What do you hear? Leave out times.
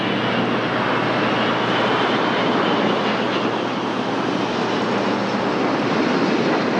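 Jet airliner engines at close range.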